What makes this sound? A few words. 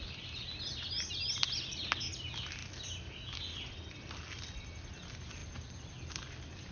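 bird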